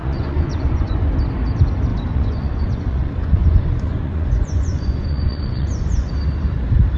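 Small birds chirping over a steady low rumble of outdoor background noise, with a run of quick falling chirps about four and a half seconds in.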